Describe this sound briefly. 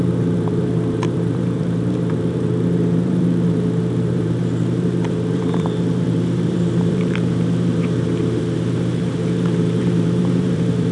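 Husky chewing a whole raw chicken, crunching bones.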